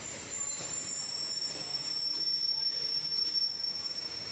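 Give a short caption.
Passenger train coaches rolling past close by along a station platform.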